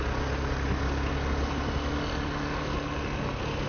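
A vehicle's engine running steadily at cruising speed, with tyre and road rumble from driving on an unpaved dirt-and-stone road.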